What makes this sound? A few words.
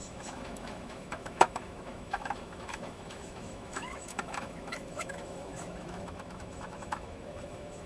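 screwdriver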